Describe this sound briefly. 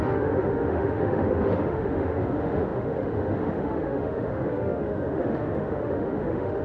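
Airbus A340-300's four CFM56 jet engines during its landing roll.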